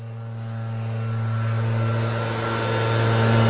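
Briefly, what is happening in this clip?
Husqvarna 580BTS backpack leaf blower's two-stroke engine running steadily at speed with the rush of its air stream, fading in from silence and growing steadily louder.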